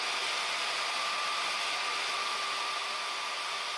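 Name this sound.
band saw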